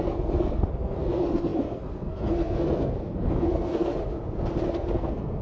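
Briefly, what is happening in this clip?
Steam locomotive's chime whistle sounding a chord of several notes.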